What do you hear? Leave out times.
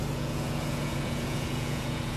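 New Holland 8070 combine harvester running steadily while harvesting rice, a continuous engine drone with the machine's cutting and threshing noise.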